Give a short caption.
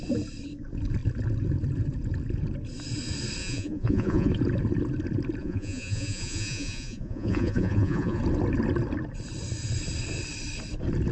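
Scuba diver breathing through a regulator underwater: a hissing inhale through the demand valve.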